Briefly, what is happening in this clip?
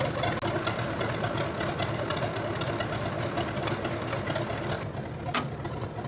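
An engine running steadily at idle.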